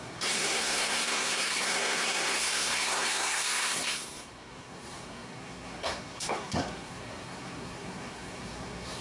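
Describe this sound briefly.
A few clicks.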